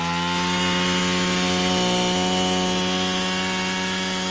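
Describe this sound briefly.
Mitsubishi TL33 brush cutter's 33 cc two-stroke engine running hard at high revs.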